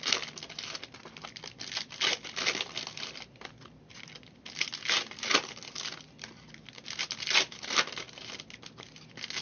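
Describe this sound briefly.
Foil trading-card pack wrappers (2023 Prizm NFL packs) being torn open and crinkled by hand, in irregular bursts of crackling with short lulls between.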